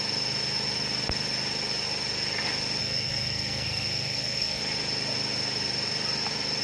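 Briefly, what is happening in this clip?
Crickets chirring at night in one steady high note.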